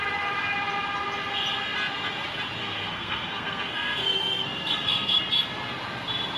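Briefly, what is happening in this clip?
Dense city traffic: engines running and many vehicle horns honking over and over.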